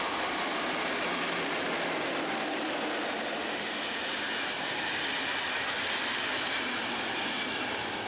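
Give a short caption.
MÁV class 630 (V63) electric locomotive and its passenger coaches passing close by at speed. The wheels run over the rails with a steady loud rush and some clickety-clack.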